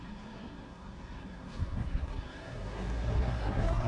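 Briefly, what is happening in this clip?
Gusting wind buffeting the microphone of a moving Segway rider.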